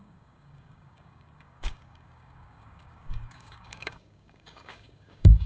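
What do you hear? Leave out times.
Dry sticks being handled in leaf litter: a few scattered sharp snaps and knocks of dead wood.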